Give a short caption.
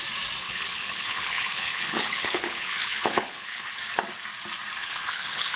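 Cubes of beef sizzling in hot sunflower oil in a casserole pot as they are seared.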